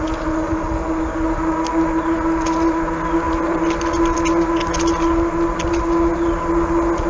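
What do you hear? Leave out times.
RadRover fat-tire e-bike riding along a paved trail: a steady whine from its drive and tyres that rises slowly in pitch, over a low rumble.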